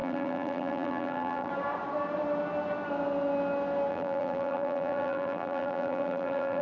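Muezzin's voice in the Islamic call to prayer (adhan), holding one long, steady note that begins with a short upward glide and breaks off just before the end. Other held voices at different pitches overlap it.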